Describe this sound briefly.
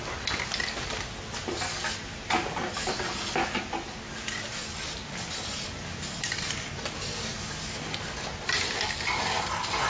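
Scattered metallic clinks, taps and scrapes of hand tools working against a steel stud frame.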